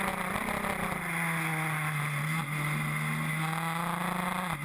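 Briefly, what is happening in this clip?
Onboard sound of a Radical SR4 racing sports car's engine at racing speed, its note falling under braking and downshifts and climbing again through the gears, with short breaks at the gear changes and long stretches held at high revs. A steady hiss of wind and road noise lies under it.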